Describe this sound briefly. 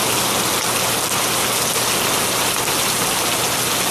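Steady rain: an even hiss of falling rain with scattered faint drop ticks.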